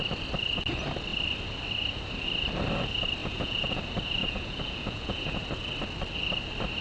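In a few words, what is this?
cricket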